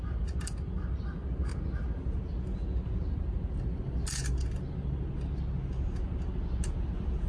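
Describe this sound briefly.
Steady low rumble of outdoor background with a few light clicks of a screwdriver working the plastic clamp of a bicycle bulb horn.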